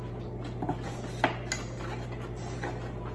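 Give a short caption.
Scattered taps and clicks of a wooden spoon and utensil on a wooden serving board as baked squid is picked apart and eaten.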